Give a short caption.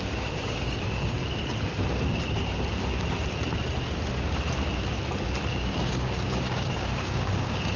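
Steady rain falling.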